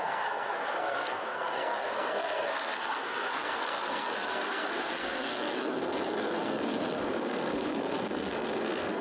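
Two Dassault Rafale M jets flying past in landing configuration, with the loud, steady jet noise of their twin Snecma M88 turbofans. The noise peaks around the middle and eases a little near the end.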